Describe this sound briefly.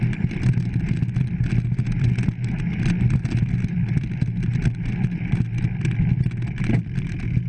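Mountain bike ridden over dirt, gravel and sand, heard through an action camera mounted on the rider or bike: steady rumble of wind and tyre noise with constant small rattles and knocks from the bumpy track.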